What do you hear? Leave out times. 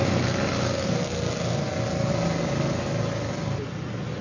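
Steady hiss of hot oil sizzling in a wok as pieces of chicken deep-fry, mixed with street traffic.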